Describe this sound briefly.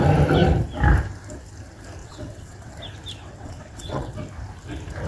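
Pigs grunting.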